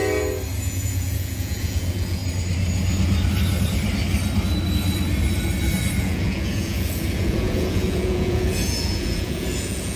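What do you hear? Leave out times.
Freight train's diesel locomotive air horn sounding a short blast.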